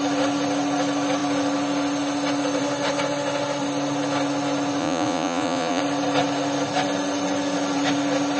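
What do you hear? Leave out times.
Roland monoFab SRM-20 desktop CNC mill cutting copper-clad PCB stock with a 90° V-bit, its spindle running steadily at 9,000 RPM with a constant hum and the hiss of cutting.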